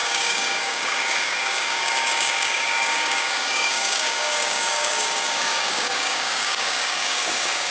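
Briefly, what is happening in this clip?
Small hand deburring scraper scraped back and forth over the bottom edges of an LS engine block's cylinder sleeves, taking off the burr left from honing.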